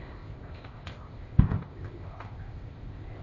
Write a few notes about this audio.
Walking through the market, walking in the Street, Traffic Sound, To the east direction